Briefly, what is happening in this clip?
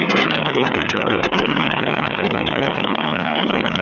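Live rock band with electric guitar playing loud through a stage sound system, heard as a steady, dense wash with no clear tune standing out.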